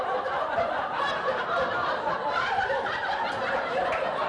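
Comedy club audience laughing steadily, many people at once.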